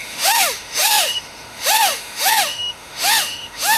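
Racing quadcopter's electric motors and propellers whining up and down six times in quick succession, each surge rising and falling in pitch over about half a second, as the throttle is punched repeatedly while the quad skims low over the road.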